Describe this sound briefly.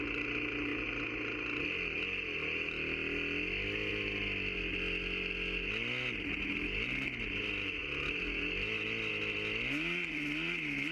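Honda CRF250R's single-cylinder four-stroke engine being ridden off-road, its revs rising and falling again and again as the throttle is opened and shut.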